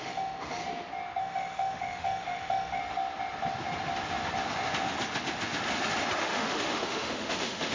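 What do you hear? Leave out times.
Long JR Freight container train rolling past, its wagon wheels pounding over rail joints in a loud, steady clickety-clack.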